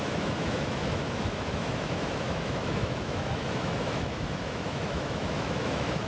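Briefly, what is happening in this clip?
Horseshoe Falls at Niagara.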